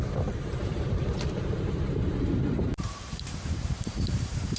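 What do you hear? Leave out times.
Motorboat engine running steadily with a low hum, with wind noise on the microphone.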